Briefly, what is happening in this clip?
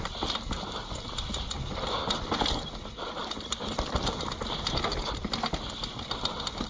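Mountain bike descending a dirt forest trail at speed: wind rushing over the microphone and tyres on dirt and leaves, with constant small rattles and knocks from the bike over roots and bumps.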